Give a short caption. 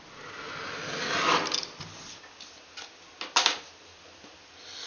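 Snap-off utility knife blade drawn through paper along a steel ruler in several long rasping strokes, with a few sharp clicks between them.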